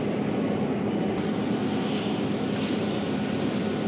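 Steady background noise with no distinct clicks or knocks.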